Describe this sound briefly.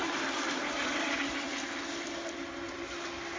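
Pro Boat Recoil brushless electric RC race boats running flat out across the water. Their motors give a steady whine over the hiss of hull spray.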